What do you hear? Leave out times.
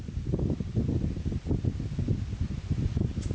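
Wind buffeting the microphone: a loud, gusty low rumble with rustling.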